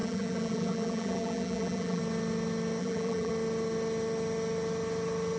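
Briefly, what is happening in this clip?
Hydraulic wood-chip bagging press running, its electric motor and hydraulic pump giving a steady hum and whine whose pitch shifts a few times as the press cycles.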